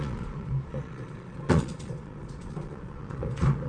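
A metal lead knife being worked and wiggled between a leaded stained glass panel and its wooden door frame: a sharp click a little under halfway through and a softer knock near the end as the blade shifts against the lead and glass.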